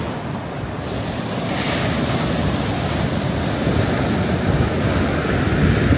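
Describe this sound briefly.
Ocean surf breaking and washing up a sandy beach, a steady rush that swells and eases with the waves, with wind buffeting the microphone as a low rumble.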